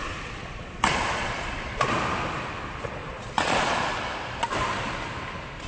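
Badminton rackets striking a shuttlecock in a rally, about five sharp hits roughly a second apart, each ringing out in the hall's echo.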